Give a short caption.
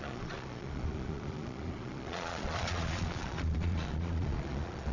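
CAT 314C tracked excavator running as it tears down a wood-frame house: a steady engine and hydraulic drone.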